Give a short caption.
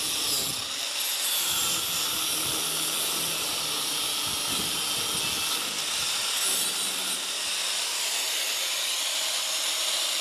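Angle grinder running steadily with its disc cutting into the steel lip of a trailer ball coupler, a continuous hissing grind of abrasive disc on metal. The coupler's lip is being trimmed back so it will fit over the ball without hitting the tractor frame.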